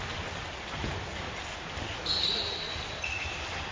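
Futsal play on an indoor sports-hall floor: a ball kicked at the start, then shoes squeaking sharply on the hard floor from about halfway through, all echoing in the large hall.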